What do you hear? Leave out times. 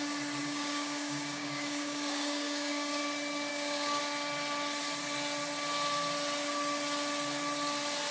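CNC router spindle running steadily with a whine, its bit cutting shallow grooves along a layout in a sheet of board, with a hiss from the cutting.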